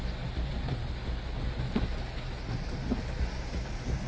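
Steady noise of heavy rain and floodwater running across a street, with the engine of a vehicle driving through the water.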